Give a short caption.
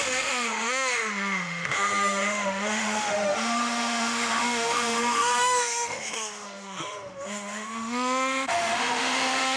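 Rally cars at full race pace, one after another. Each engine revs high and drops back in repeated rising and falling sweeps as the car brakes for a corner and powers out of it.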